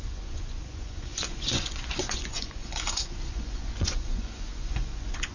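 Scattered light clicks and taps from a printed circuit board and soldering iron being handled on a workbench, with one firmer knock about three and a half seconds in.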